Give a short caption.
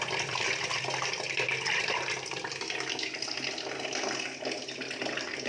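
Water splashing and trickling steadily, with a faint low hum underneath.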